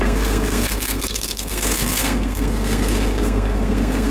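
Irregular rustling and crinkling of a disposable nappy's nonwoven lining and absorbent filling being handled.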